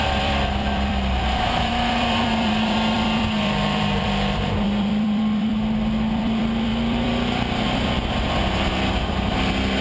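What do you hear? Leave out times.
AMC Javelin AMX race car's engine at racing speed, heard from inside its stripped cockpit: loud and continuous.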